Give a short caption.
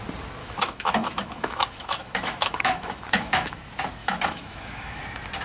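Brass flare fittings and a refrigerant gauge-hose end clicking and tapping as they are handled and threaded onto the outdoor AC unit's service port: a scatter of short, sharp clicks.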